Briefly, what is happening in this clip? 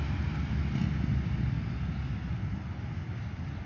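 Street traffic: a steady low engine rumble.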